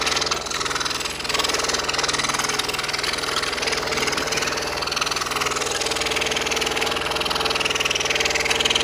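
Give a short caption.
Scroll saw running with a steady hum, its blade cutting interlocking puzzle-piece curves through a thin wooden puzzle blank. The cutting noise rises and falls as the wood is fed and steered.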